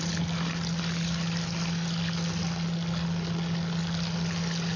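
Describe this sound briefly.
Water showering from a top-loading washing machine's fill inlet into sudsy water in the drum: a steady splashing with a low steady hum underneath.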